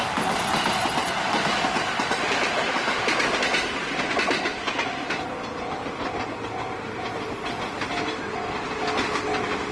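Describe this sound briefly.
JR 115 series electric train approaching and running past, its wheels clattering over the rail joints.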